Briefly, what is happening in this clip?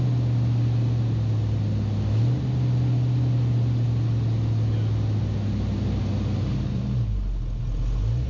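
Swapped-in 5.0 V8 of a 1985 Ford Mustang LX idling through its exhaust just after starting, not yet fully warm.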